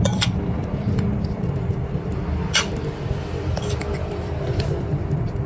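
Metal fork and spoon clicking against each other and the bowl as noodles are lifted and twirled: a few sharp clicks, the loudest about two and a half seconds in, over a steady low hum.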